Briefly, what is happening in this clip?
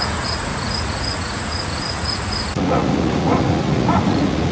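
Insects chirping outdoors.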